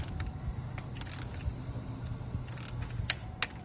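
Hand ratchet clicking in a few short, separate bursts as handlebar riser clamp bolts are run down in turn to build clamping force, over a low steady hum.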